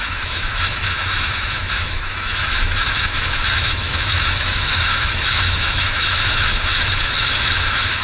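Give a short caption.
Honda XR 600's single-cylinder four-stroke engine running steadily while the bike is ridden, mixed with heavy wind rumble on the microphone.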